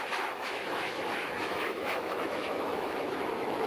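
Jet aircraft engine noise, a loud steady rush, as a single jet flies a low pass and pulls up into a climb.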